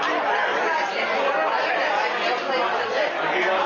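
Many people talking over one another at once: a hubbub of overlapping conversation.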